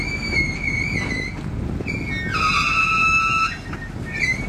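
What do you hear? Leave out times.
Freight train of tank cars rolling slowly through a yard, with a low rumble of wheels on rail and several high-pitched steel wheel-flange squeals. The loudest squeal.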